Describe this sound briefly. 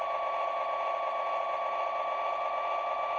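Lionel LionChief Plus GP-7 O gauge locomotive running on the track, giving a steady, high-pitched hum that holds one pitch throughout.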